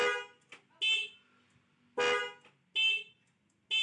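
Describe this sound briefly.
Motorcycle horn set, a snail horn and a disc horn wired through a relay so they can alternate, blown in six short honks at uneven intervals. Some honks carry a stronger deep tone than others.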